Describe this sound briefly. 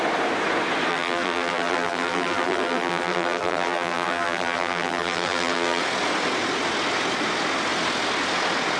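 Cab noise of the R class 4-6-4 steam locomotive R 707 running at speed: a loud, steady rush of steam and running gear.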